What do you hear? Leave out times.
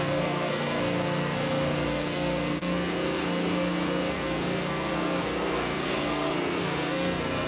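An engine running steadily, a low hum under the general noise of city traffic.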